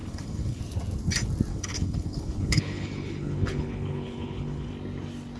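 A motor vehicle's engine running steadily, clearest from about three seconds in, with a few sharp clicks and taps over a low rumble.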